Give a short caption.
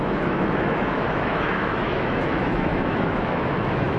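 Jet airliner engines running: a steady, even noise with no distinct tones.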